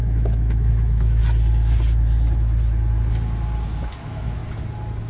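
A steady low rumble that drops in level about four seconds in, with a few faint knocks over it.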